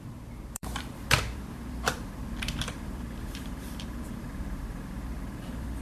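Computer keyboard keystrokes: a handful of separate key clicks spread over a few seconds, the sharpest about one and a half seconds in, over a steady low hum.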